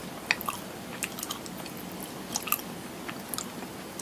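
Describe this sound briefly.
A person chewing a soft snack cheese with the mouth closed, making small irregular wet clicks.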